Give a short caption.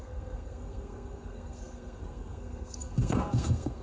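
Small clicks and scrapes of a plastic drinking-straw petal being pressed and curled with a thin flat metal tool. A few louder knocks against the tabletop.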